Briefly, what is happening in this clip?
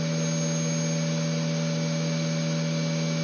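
Wood screws being driven by hand with a screwdriver into oak to fasten metal brackets, a rubbing, grinding sound of screw turning in wood.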